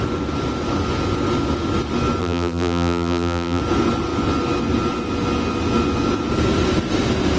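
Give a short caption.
Steady low rumble of running industrial machinery, with a thin, steady whine above it.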